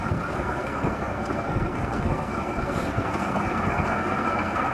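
Wind noise on the microphone: a steady low rumble with irregular gusty buffeting.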